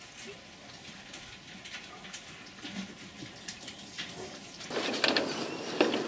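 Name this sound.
caged animal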